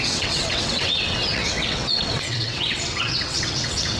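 Many small birds chirping and twittering, quick high calls overlapping, with one sharp high note about two seconds in. A faint low steady hum comes in about halfway.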